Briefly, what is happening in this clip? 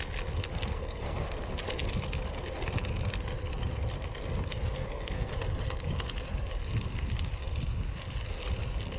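Wind buffeting the microphone over the rumble and crunch of bicycle tyres rolling on a gravel path: a steady rushing noise with scattered small ticks of loose stones.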